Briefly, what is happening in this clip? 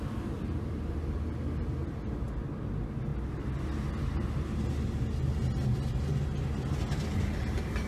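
Steady low rumble of a vehicle driving along a city street: road and engine noise heard from the moving vehicle.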